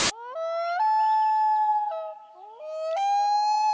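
A short burst of static noise, then a long, high pitched tone with overtones that holds a few steady notes, jumping between them and dipping briefly in the middle.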